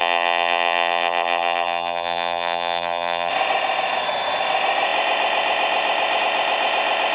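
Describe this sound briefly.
Simulated diesel engine sound of a 1/14-scale hydraulic RC wheeled excavator's sound module, running continuously through a small speaker with no deep bass, swelling and dipping several times as the machine works its arm. A thin steady high whine runs under it.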